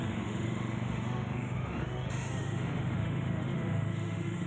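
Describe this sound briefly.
Heavy diesel trucks passing close by, engines running with a steady low drone over tyre and road noise.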